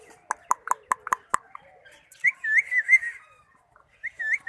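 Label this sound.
parrot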